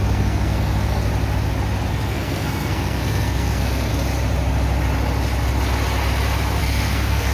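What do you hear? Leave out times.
Steady low drone of the engine-driven sand pump on a sand-unloading barge, under the rushing hiss of a water hose jet washing sand into slurry.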